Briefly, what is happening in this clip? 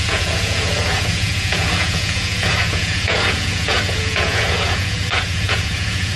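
Chopped onion and bell pepper sizzling in hot oil in a frying pan, with frequent short clicks and scrapes of a utensil stirring against the pan, over a steady low hum.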